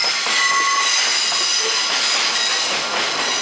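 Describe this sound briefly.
Freight train wheels squealing against the rails, a shifting mix of high squealing tones with scattered clicks of wheels passing over rail joints.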